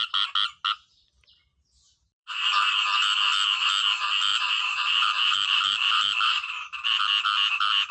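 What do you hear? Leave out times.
Khiat i-mo frogs calling.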